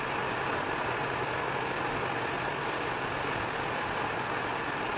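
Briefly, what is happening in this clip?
Steady car cabin noise at about 90 km/h on wet asphalt: tyre and engine noise heard from inside the car, even throughout.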